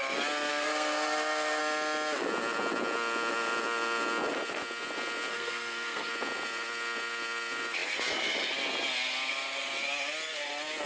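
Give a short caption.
A lawnmower motor running steadily, its pitch shifting a few times.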